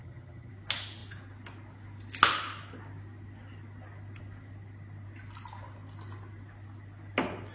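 Ring-pull of an aluminium can of L&P (Lemon & Paeroa) soft drink being opened: a crack and a hiss of escaping gas about half a second in, then a second, louder crack and hiss a second and a half later. Faint pouring and fizzing follows, and there is a short knock near the end.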